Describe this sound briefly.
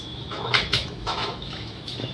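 Irregular small clicks and ticks of a screwdriver turning out screws from a laptop's plastic bottom case.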